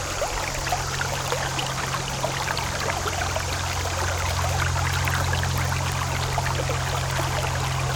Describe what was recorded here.
Standing in streams, Aircraft hovered past, Sony PCM D50